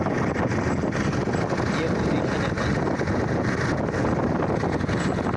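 Strong wind buffeting the microphone aboard a fishing boat under way on rough sea, a loud, steady rush with the boat's running noise underneath.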